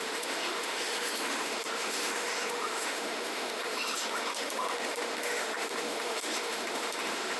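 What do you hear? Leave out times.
Spoon clicking against a ceramic cereal bowl and the crunching and chewing of Cinnamon Toast Crunch cereal, in scattered small clicks and crackles, over a faint steady hum.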